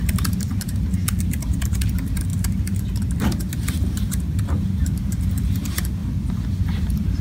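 Typing on a laptop keyboard: quick, irregular key clicks over a steady low room hum.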